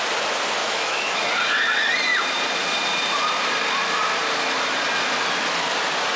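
Steady rush of flowing and splashing water from the water park's slides, with faint high voices calling out briefly between about one and four seconds in.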